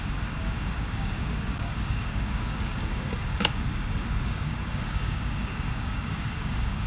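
Steady low rumble with a hiss above it, and a single sharp click about three and a half seconds in.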